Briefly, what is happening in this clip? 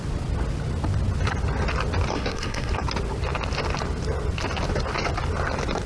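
Scattered light clicks and taps of hands working heavy wires and a screwdriver at a two-pole circuit breaker's terminal screws.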